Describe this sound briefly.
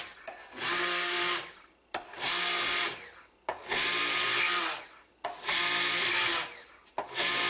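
Immersion stick blender in thick soap batter in a crock pot.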